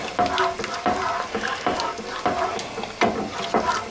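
Wire whisk stirring milk into a butter-and-flour roux in a metal pan, scraping and clicking against the pan about twice a second as the Alfredo sauce base thickens.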